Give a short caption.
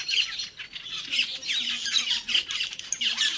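Cucak keling birds calling: a busy, unbroken run of quick chirps and chattering.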